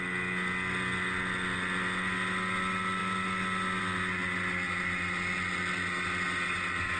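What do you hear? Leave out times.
Snowmobile engine running under throttle while riding through snow.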